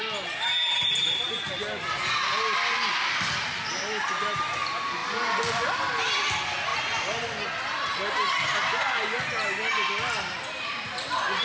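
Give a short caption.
A volleyball rally in a large indoor gym: ball contacts and thuds on the court, under steady calling and chatter from players and spectators.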